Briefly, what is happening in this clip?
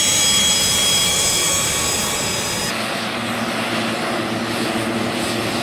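HondaJet's twin turbofan engines whining as the jet taxis, a steady high whine over engine rush.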